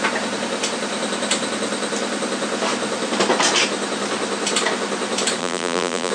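Small stepper motor turning slowly under driver control: a faint, steady fast ticking hum from its stepping. Sharper clicks come every second or so, the loudest about three and a half seconds in.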